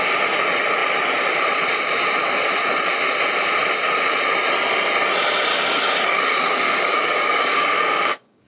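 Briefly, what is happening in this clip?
Blowtorch flame burning with a loud, steady hiss while it heats a spoonful of zinc pennies to melting.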